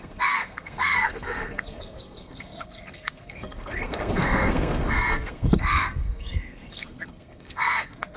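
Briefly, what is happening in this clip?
A flock of house crows cawing, short harsh caws from many birds scattered through the whole stretch, often two or three in quick succession.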